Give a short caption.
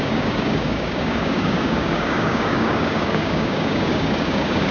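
Steady noise of passing road traffic.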